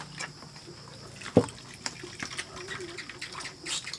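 Water poured from a metal kettle, with scattered clicks of dishes during a meal eaten by hand.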